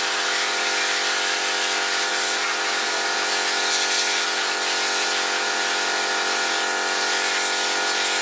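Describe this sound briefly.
Pressure washer running steadily, its pump motor giving a constant whine, with the water jet hissing as it blasts mud off an off-road vehicle's body, tyres and suspension.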